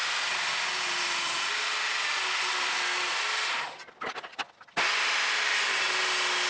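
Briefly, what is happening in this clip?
Benchtop table saw running and ripping wooden boards into strips, its motor note wavering as the wood is fed through.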